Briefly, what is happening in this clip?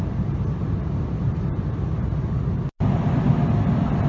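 Steady cabin drone of a Boeing 777-200ER in cruise, the engine and airflow noise heard from an economy seat.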